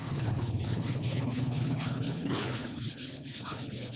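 A machine running steadily, with a low hum under a rasping noise that pulses about four times a second.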